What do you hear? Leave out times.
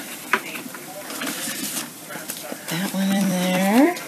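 Cardstock pages of a ring-bound handmade address book being flipped and handled: soft paper rustles with a few sharp clicks.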